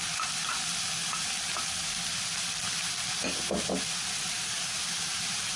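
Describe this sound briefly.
Onion sizzling in hot oil in a frying pan, a steady hiss, with a utensil clicking against the pan as it is stirred.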